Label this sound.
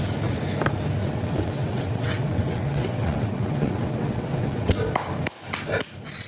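eating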